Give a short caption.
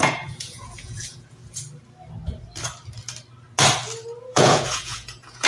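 Meat cleaver chopping raw chicken on a wooden chopping board: separate sharp chops at uneven intervals.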